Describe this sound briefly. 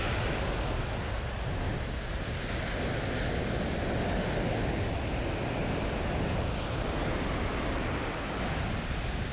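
Small ocean waves breaking and washing up a sandy beach in a steady hiss.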